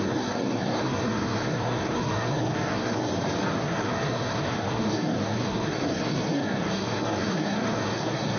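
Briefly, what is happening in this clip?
Steady industrial roar of steel plant machinery around a ladle of molten steel, even in level throughout.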